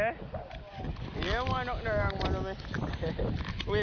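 A person's voice in short phrases, one drawn out for about a second in the middle, over steady wind noise buffeting the microphone.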